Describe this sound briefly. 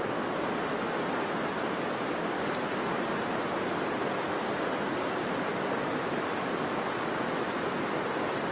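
River water rushing, a steady even noise that does not change.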